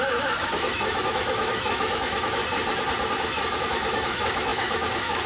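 GMC Envoy Denali's 5.3-litre V8 being cranked over on the starter for a compression test on cylinder 5. It starts abruptly and runs steadily with an even, slight pulse.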